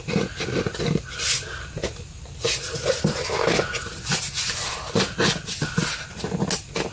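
Cardboard pen box and paper leaflet being handled: soft rustling with scattered light taps and clicks as the sleeve slides off and the box is set down on the desk.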